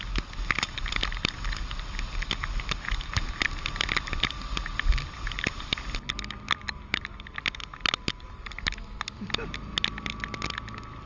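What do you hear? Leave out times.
Plastic sled towed over snow.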